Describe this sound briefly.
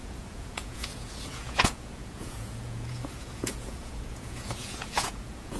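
Glossy catalog pages turned and handled: several short, crisp paper rustles and snaps.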